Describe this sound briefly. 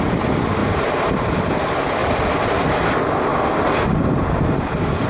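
WAP-7 electric locomotive hauling a passenger express at speed, with the steady rumble of the train running along the track.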